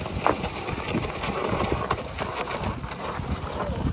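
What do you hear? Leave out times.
Draft horse's hooves clopping as it walks, with scattered knocks.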